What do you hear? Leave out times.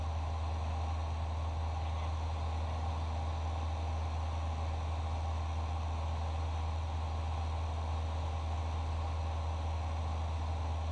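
Cessna 172SP's four-cylinder Lycoming IO-360 engine and propeller running steadily at cruise, a constant loud drone heard inside the cockpit.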